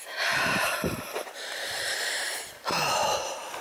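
A person breathing heavily close to the microphone: two loud breaths, one about a second in and one near the end, with quieter breathing between them.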